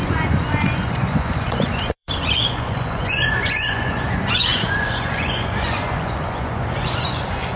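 A horse cantering on grass, its hoofbeats faint under distant voices. Short sweeping high bird calls come repeatedly after a brief dropout about one and a half seconds in.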